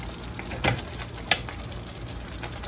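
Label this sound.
simmering sauce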